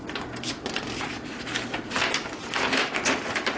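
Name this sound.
paper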